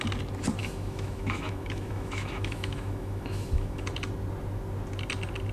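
Computer keyboard being typed on: irregular, scattered key clicks over a steady low hum, with a slightly louder knock about three and a half seconds in.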